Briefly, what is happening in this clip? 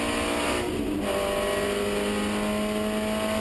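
Classic racing car's engine at racing speed, heard from inside the cockpit.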